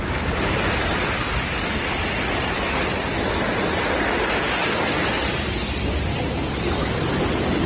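Sea waves breaking and washing onto a beach, one wave swelling louder and breaking about halfway through.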